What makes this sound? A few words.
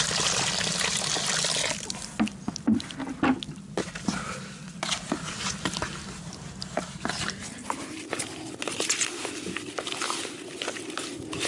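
cement mixing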